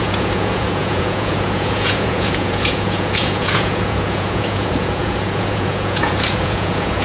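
A spoon spreading a sticky sesame and chia seed mixture over baking paper on a tray: a few faint scrapes and light clicks, the sharpest about three seconds in, over a steady low hum.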